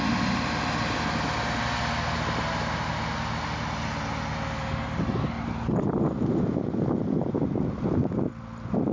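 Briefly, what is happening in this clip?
Bentley Continental GTC's W12 engine running under throttle as the all-wheel-drive car slides through snow.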